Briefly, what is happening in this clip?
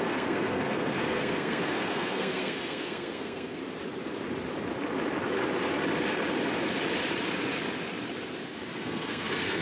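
Sea waves breaking on a pebble beach.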